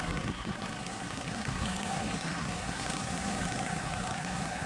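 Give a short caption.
Motor of a small wooden motorboat running steadily as the boat moves along the water.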